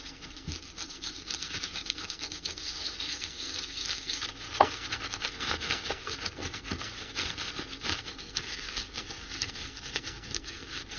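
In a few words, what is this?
brush scrubbing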